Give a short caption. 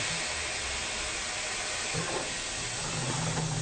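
Pneumatic bead breaker on a tire changer hissing with air as its blade pushes the tire's bead off the rim. The hiss starts suddenly and holds steady.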